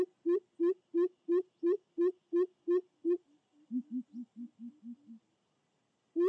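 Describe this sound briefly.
Greater coucal (crow pheasant) giving its deep hooting call.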